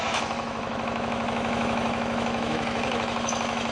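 Single-cylinder diesel shallow-pump engine running steadily just after being started with a spring-loaded push-starter instead of a crank handle. It fires in an even, rapid beat, with one sharp click about a third of a second in.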